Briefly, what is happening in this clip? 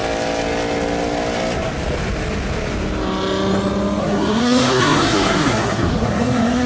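A tuned BMW 135i's turbocharged straight-six accelerating hard at full throttle, heard from inside the cabin. The engine pitch climbs through each gear and drops at several quick upshifts, over loud wind and road noise.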